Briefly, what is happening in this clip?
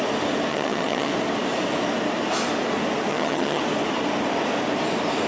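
New York City subway train heard from inside the car, running through a tunnel: a loud, steady rumble of wheels and motors, with a few sharp clicks.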